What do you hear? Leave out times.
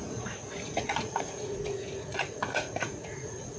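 Dry rice poured from a plastic bowl into a pot of boiling stock: a short rushing patter of grains.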